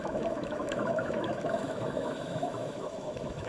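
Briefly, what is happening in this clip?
Underwater ambience recorded on a camera.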